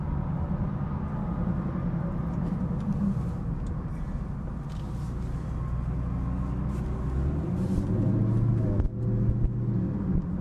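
Dodge Charger Hellcat's supercharged V8 and tyre noise heard from inside the cabin while cruising on the highway. The engine note rises about seven seconds in as the car picks up a little speed.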